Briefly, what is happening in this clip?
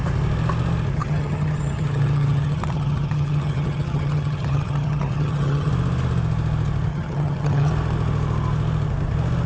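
Yamaha MT-10's crossplane inline-four engine running through an Akrapovic exhaust while riding at street speed.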